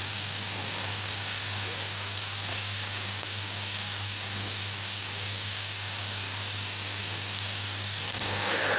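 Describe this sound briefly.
Steady hiss and a low, even hum from the recording chain of a microphone setup, the noise floor left bare during a pause in the recitation. A few faint clicks break it.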